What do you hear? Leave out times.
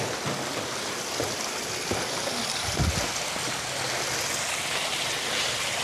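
Footsteps on stone paving over a steady, faint hiss of outdoor ambience: scattered soft knocks.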